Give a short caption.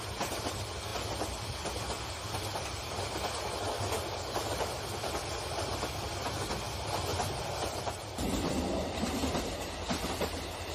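Large-scale model passenger train cars rolling past on the track: a steady rumble with wheels clacking over the rail joints.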